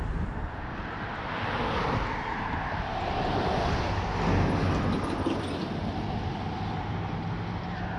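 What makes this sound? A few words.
dog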